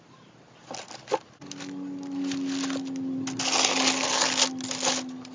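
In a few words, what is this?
tissue paper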